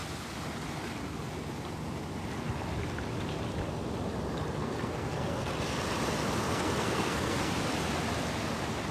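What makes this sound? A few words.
ocean surf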